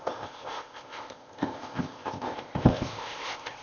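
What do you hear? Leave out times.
Handling noise from a hoverboard and its packaging: irregular rubbing and scraping.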